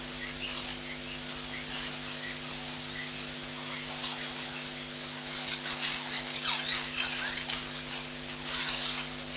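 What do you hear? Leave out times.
Steady electrical hum from a live webcam's audio feed, under a high hiss dotted with faint scratchy ticks.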